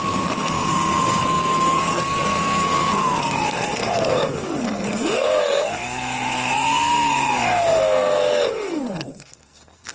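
Electric motor and propeller of a Skywalker FPV plane on the ground, whining at a steady high pitch over a rough rattly noise. The whine drops low about halfway through, rises again, then winds down and stops as the throttle is cut.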